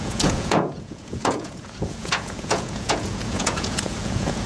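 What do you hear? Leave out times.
Scattered heavy raindrops striking close to the microphone as irregular sharp taps, several loud ones among many faint, over wind rumbling on the microphone.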